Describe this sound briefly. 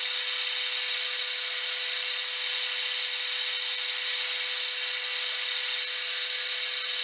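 A few light clicks.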